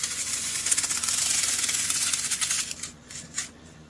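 A small hand-held blade scraping and slicing along the plastic stretch wrap on a cardboard box: a rapid, scratchy rasp for about three seconds, then a few scattered clicks.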